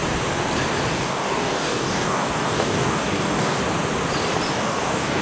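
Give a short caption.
Tropical rainforest ambience: a steady even hiss with faint high insect chirps scattered through it. A few dull low thumps come and go.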